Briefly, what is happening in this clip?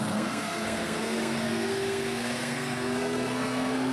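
1965 Pontiac GTO drag car's engine revving hard through a burnout, its pitch climbing in steps over the spinning tyres.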